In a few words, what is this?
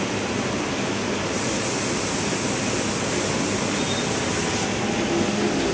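aquarium filter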